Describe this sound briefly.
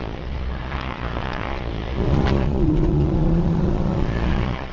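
Nissan GT-R R35 twin-turbo V6 accelerating hard, heard from inside the cabin: four pulls in which the engine note climbs and drops back at each gear change. Between the pulls there is a steady rushing of wind and tyre noise from a mountain bike running fast down a dirt trail.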